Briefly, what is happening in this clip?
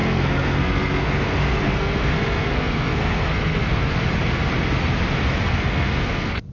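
2013 Camaro SS 1LE's 6.2-litre LS3 V8 at full throttle on a timed acceleration run, heard from inside the cabin.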